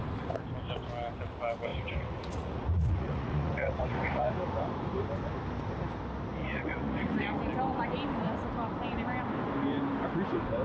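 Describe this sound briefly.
Steady roadside traffic noise from passing cars and trucks.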